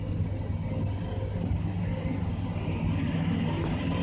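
Hitachi rope-traction passenger elevator car descending through its shaft to the landing: a steady low hum and rumble that grows gradually louder as the car arrives.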